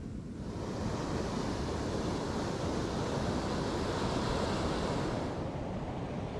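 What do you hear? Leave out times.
Ocean surf breaking and washing over a stony beach, with wind buffeting the microphone.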